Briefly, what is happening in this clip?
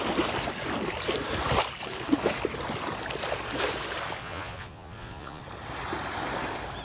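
Footsteps splashing through shallow water at the shoreline at a walking pace, with gentle surf lapping.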